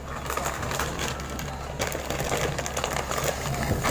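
Plastic instant-noodle packets crinkling and rustling as they are handled and shifted, with irregular crackles.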